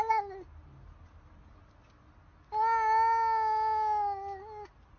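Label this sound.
cat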